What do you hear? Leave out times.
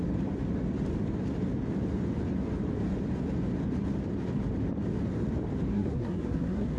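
Steady road noise of a car cruising at highway speed, heard from inside the cabin: a low rumble of tyres and engine with a steady low hum.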